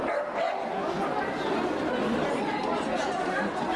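A dog barking twice, about half a second in, over steady crowd chatter.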